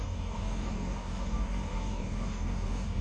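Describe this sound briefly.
Yamaha Fazer inline-four motorcycle engine under way, with wind rushing over the microphone.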